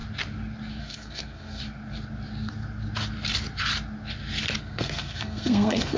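Soft, scattered rustling and light taps of a tarot deck being handled and shuffled, getting busier about halfway through, over a steady low hum.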